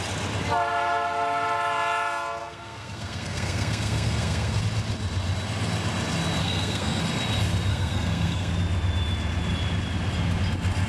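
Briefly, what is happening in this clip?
Union Pacific GE C44-9W diesel locomotives passing.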